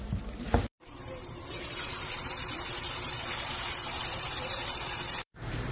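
Corned beef, diced potatoes and broth sizzling and bubbling in a Dreepor electric cooker's non-stick pot: a steady hiss that starts about a second in and cuts off abruptly near the end. After the cut comes a quieter steady hum with bubbling under the cooker's glass lid.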